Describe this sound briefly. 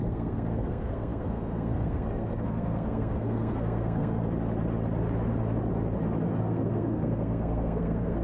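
Helicopter hovering, heard from its open cabin door: rotor and turbine engines running steadily with heavy wind rush.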